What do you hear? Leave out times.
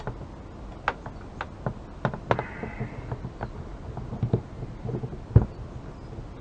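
Irregular faint clicks and light knocks of hand tools, pliers among them, working metal parts loose on a two-stroke chainsaw engine being taken apart.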